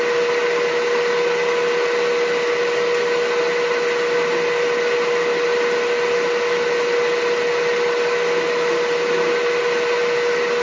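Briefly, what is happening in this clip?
Steady motor hum with one constant mid-pitched whine, unchanging throughout.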